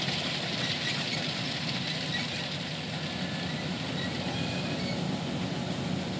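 Kubota DC105X combine harvester running steadily while stationary, its diesel engine and threshing mechanism working at an even pace as straw is thrown out at the rear.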